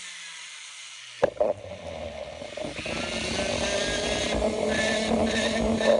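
Handheld rotary tool with a small bur grinding the edges of sterling silver letters. Its motor winds down just after the start, there is a click about one and a half seconds in, then it spins back up with a rising whine and runs steadily with a high grinding hiss.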